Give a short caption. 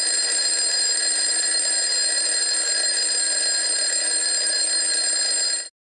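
Mechanical twin-bell alarm clock ringing continuously, its hammer rattling against the bells.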